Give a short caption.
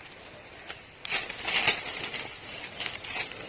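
Dry leaf litter crackling and rustling in short bursts as a hand digs and pushes through it, with a steady high-pitched insect drone underneath.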